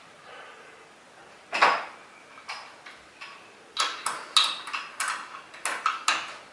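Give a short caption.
Small metal clicks and taps of a hex wrench working the head-box screws out of a Prodigy quilter's metal housing.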